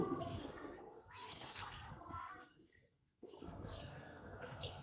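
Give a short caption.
Caged female white-eye (pleci) in breeding condition giving its ngalas call.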